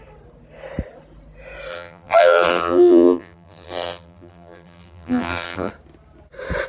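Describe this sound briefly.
A woman's sneezing fit: a few quieter breaths.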